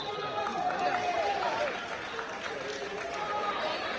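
Indistinct voices of spectators and players in a school gym, with basketball shoes squeaking on the hardwood court several times.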